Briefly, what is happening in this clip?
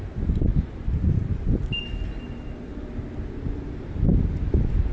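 Wind buffeting the microphone in uneven low gusts.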